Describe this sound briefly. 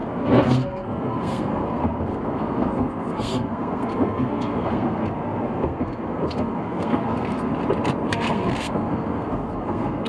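Steady road and engine noise heard from inside a moving vehicle's cabin, with a few short knocks and rattles scattered through it.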